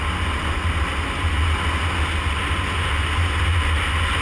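Steady rush of wind over the microphone of a motorcycle moving at road speed, on a 2013 Honda CBR250R, with a strong low rumble underneath.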